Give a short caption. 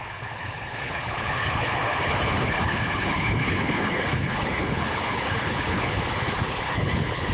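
EF210 electric freight locomotive and its container wagons passing.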